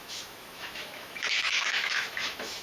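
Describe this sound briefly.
Aerosol spray can of Plasti Dip hissing as it coats an outboard motor cowl.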